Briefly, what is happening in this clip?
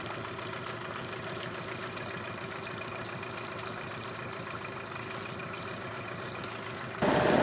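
Yamaha 8 two-stroke outboard motor pushing a loaded inflatable boat, running steadily at low speed.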